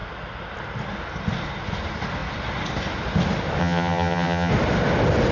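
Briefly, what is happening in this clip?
Electric train passing along the track.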